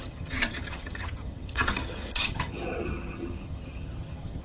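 A few faint, scattered clicks and taps, spaced irregularly.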